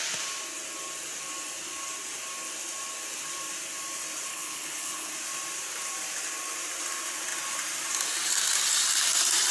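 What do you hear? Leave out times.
N-gauge model trains running on plastic viaduct track: a steady whirring hiss of wheels and motors.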